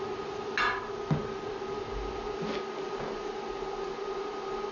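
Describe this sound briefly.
MIG welder laying two tack welds on a steel airbag mount bracket.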